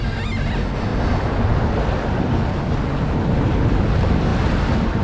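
Wind buffeting the microphone over the steady wash of waves around a boat on rough open sea.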